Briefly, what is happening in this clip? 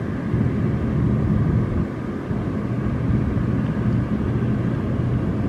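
Liebherr P996 backhoe dredger's diesel power plant and hydraulics running at work, a steady low engine drone.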